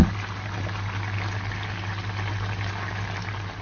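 Mussels and shrimp simmering in sauce in a frying pan: a steady bubbling hiss under a constant low hum. Right at the start, two loud knocks as the spatula strikes the pan and the mussel shells.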